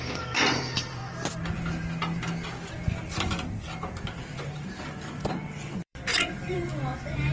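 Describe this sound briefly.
Low room tone.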